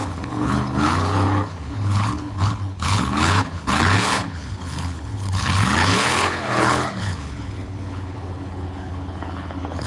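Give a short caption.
Off-road race buggy's engine revving hard again and again as it claws up a rocky climb, its pitch rising and falling with each burst of throttle.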